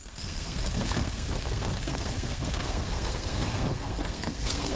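Riding noise of a Cube Stereo 150 full-suspension mountain bike moving quickly along a dirt forest trail: wind buffeting the camera microphone over a steady tyre rumble, with small knocks and rattles from the bike. It swells about half a second in and then stays loud and even.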